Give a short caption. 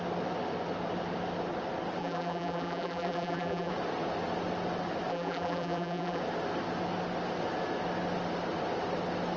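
ST44 (M62-type) diesel locomotive running under way: a steady mechanical drone with a constant low hum, unchanging in level.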